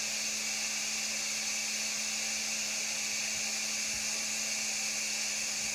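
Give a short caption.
Upholstery cleaning machine's motor running steadily: an even hiss over a constant low hum.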